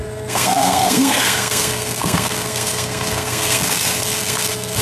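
Crinkling and rustling of plastic craft-supply packaging being handled, with small clicks and one louder knock just after five seconds in.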